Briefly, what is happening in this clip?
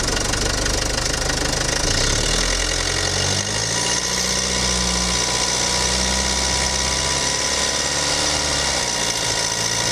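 Mercedes-Benz E250 BlueTec's OM651 four-cylinder twin-turbo diesel engine running while the car is driven slowly, picked up by a microphone in the engine bay.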